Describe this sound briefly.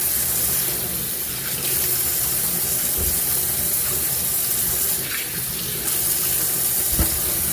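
Kitchen faucet running into a stainless steel sink, the stream splashing over hands as raw oxtail pieces are rinsed and dropped into a bowl.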